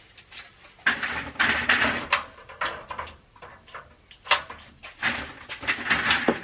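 A radiator being lowered onto a fan frame and fitted over its mounting bolts: metal scraping and clunking in two bursts, the first about half a second in and the second near four and a half seconds in.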